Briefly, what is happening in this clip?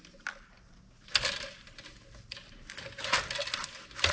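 Irregular plastic clicks, knocks and scraping as an in-tank fuel pump is worked by hand out of its tight-fitting plastic housing, with a few sharper clicks.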